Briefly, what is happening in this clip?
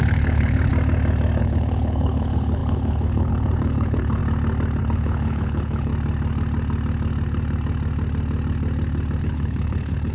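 Pickup truck engine running at a steady low speed as the truck pulls away along a dirt track, slowly fading.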